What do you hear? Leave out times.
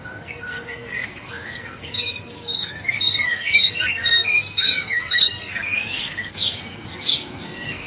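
Small garden songbirds chirping and twittering.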